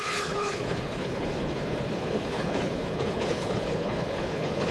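Passenger coaches of a steam train rolling over a steel truss bridge: a steady rumble and clatter of wheels on rails. The tail of the steam locomotive's whistle dies away in the first half second.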